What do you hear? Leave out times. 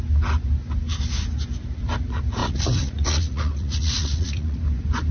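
Sharpie marker scratching on sketchbook paper in many short, quick, faint strokes as fur lines are drawn.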